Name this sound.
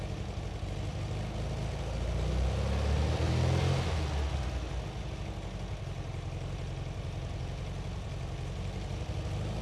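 car exhaust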